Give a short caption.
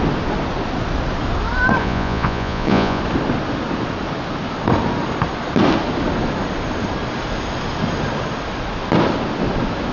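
Fireworks display.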